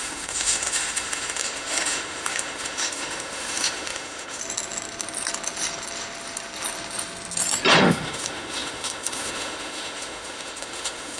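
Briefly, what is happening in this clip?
Stick (SMAW) welding with a 7018 rod on the steel patch plate of a dump truck bed: the arc's steady crackling sizzle.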